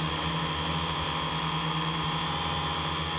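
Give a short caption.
Quadcopter's electric motors and propellers running steadily while it hovers, heard from the camera mounted on it: a steady whine whose pitch wavers slightly as it holds position.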